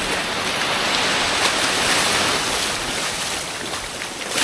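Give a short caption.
Sea waves breaking and washing up in shallow surf: a steady rushing hiss of foaming water.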